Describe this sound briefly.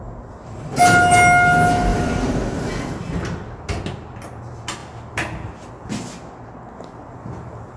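Schindler MT 300A hydraulic elevator arriving at a floor: a low hum fades out.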